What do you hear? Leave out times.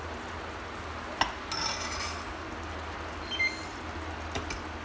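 Wooden chopsticks knocking and scraping against a stainless steel pot while picking out pieces of braised meat.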